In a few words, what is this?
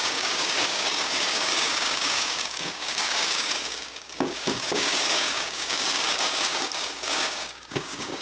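wrapping paper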